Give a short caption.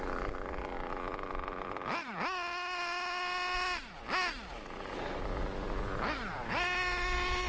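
Hobao Mach two-stroke nitro engine in an RC truggy revving in repeated bursts as the car is driven, the pitch rising and falling through the rev range without holding full throttle, as the break-in procedure calls for.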